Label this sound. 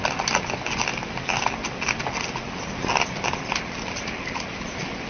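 handling noise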